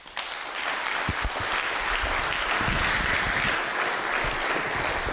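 Audience applause: steady clapping from a roomful of people that starts right away and eases off a little near the end.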